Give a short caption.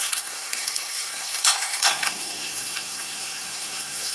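An egg sizzling as it fries in a small electric cooker pan, with scattered sharp clicks of utensils against the pan.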